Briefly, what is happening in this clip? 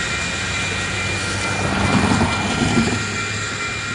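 Diesel truck engine pulling away through its gears, its pitch rising and dropping at each shift.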